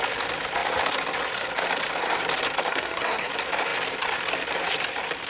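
Plastic sled dragged on a rope over wet, slushy asphalt: a continuous gritty scrape full of small clicks, fading out near the end.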